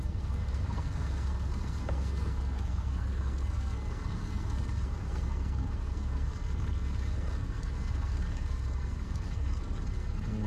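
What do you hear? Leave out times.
Boat motor running with a low steady rumble.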